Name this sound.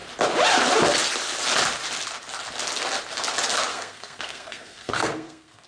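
first-aid kit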